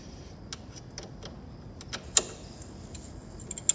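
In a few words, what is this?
ratchet wrench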